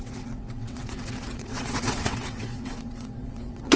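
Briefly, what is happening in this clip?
A thin clear plastic bag crinkling and rustling as a caladium, its roots wrapped in wet tissue, is slid into it and the bag is handled around it. The crinkling comes in uneven bursts.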